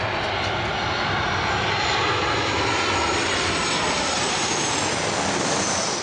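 Airplane engine noise: a steady loud rush with a high whine that falls in pitch near the end, as of an aircraft passing.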